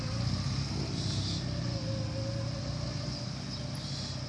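Small cruiser motorcycle engine running steadily as the bike rides off at low speed, gradually getting a little quieter as it moves away.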